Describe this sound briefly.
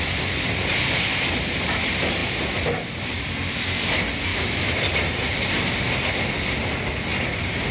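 Steady machinery noise from a crane-mounted hydraulic rotary-brush machine scrubbing the inside of a steel gondola wagon, over a constant low hum from the crane's power unit, with a few short knocks and scrapes of the machine against the wagon.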